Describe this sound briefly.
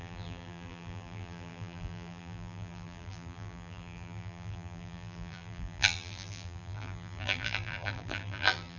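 Steel-on-steel clanks and knocks as a tractor's three-point hitch boom pole is worked free and taken off.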